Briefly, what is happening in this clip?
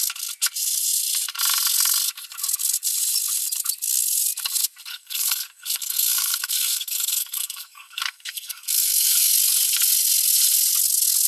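A toothbrush's bristles scrubbing a white leather Nike Air Force 1 Low sneaker lathered with shoe cleaner, in rapid back-and-forth strokes with a few short pauses.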